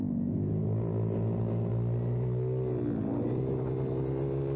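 Kayo TT 140 pit bike's single-cylinder four-stroke engine running hard under throttle, heard from onboard. The revs dip briefly just after the start and again about three seconds in, then climb back up.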